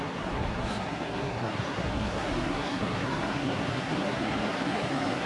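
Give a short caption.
Rushing water of a rocky mountain stream: a steady hiss that grows slowly louder.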